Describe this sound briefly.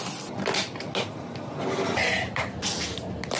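Close-up handling sounds while restocking snacks: a plastic snack bag crinkling, and packaged snacks and cookies clattering and knocking into hard clear plastic storage containers.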